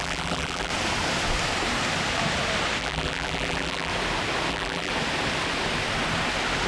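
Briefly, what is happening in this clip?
Waterfall running steadily: an even rush of falling water.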